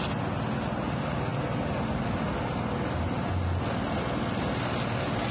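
A banana-stem chopping machine running at speed, driven by its small stationary engine, with a steady, loud, even drone.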